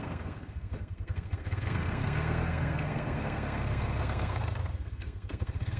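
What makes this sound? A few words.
vehicle engine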